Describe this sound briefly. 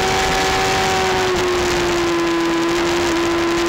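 Sport motorcycle engine running hard at high revs on track, heard loud from an onboard camera with heavy wind rush; its pitch slowly falls and rises through the corners.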